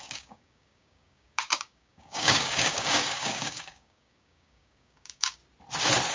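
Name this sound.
metal charms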